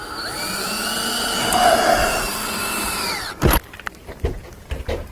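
Power drill running for a few seconds, driving the fastener on a solar-panel mounting clamp. Its pitch rises as it spins up and falls as it winds down, and a single sharp click comes just after it stops.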